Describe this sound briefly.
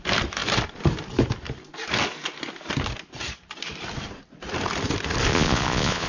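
Packing material crumpling and rustling as items are handled in cardboard boxes, with scattered knocks and scrapes.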